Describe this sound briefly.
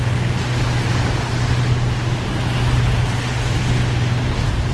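Small waves breaking and washing onto a stony beach, with wind on the microphone and a steady low hum underneath.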